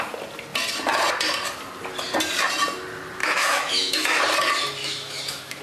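Metal spoon stirring thick paneer butter masala gravy in a stainless steel pot, scraping and clinking against the steel in repeated strokes about once a second.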